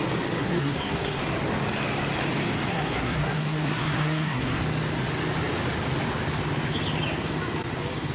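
Street traffic dominated by motorbikes: a continuous wash of small engines running and passing, with a steady low engine drone underneath.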